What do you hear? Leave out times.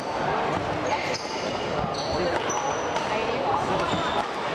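Badminton rally on a hardwood gym floor: repeated sharp racket hits on the shuttlecock and short, high-pitched sneaker squeaks as the players move.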